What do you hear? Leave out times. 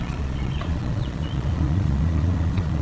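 Outdoor residential ambience: a steady low rumble of distant traffic.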